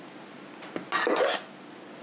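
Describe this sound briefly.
A metal spoon clinking and scraping against a stainless steel mixing bowl while scooping thick cheesecake batter, in three short clusters.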